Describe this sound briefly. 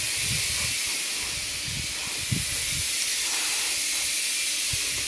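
A steady high-pitched hiss of outdoor background.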